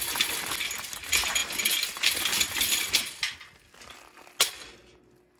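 A garden wagon pulled over pea gravel, its wheels crunching and clinking over the stones, mixed with footsteps on the gravel. The crunching fades out about three and a half seconds in as the wagon stops, with one sharp click shortly after.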